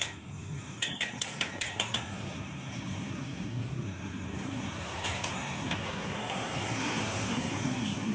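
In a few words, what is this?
metal tapping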